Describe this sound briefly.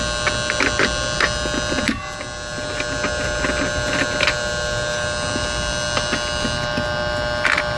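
Steady electrical hum made of several held tones, with scattered small clicks and scrapes as wire nuts are twisted onto wires in an electrical disconnect box.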